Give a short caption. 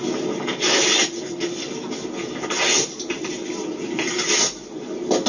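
A sheet of card-paper torn up by hand in three short rips, each a brief burst of tearing, over a low background hum.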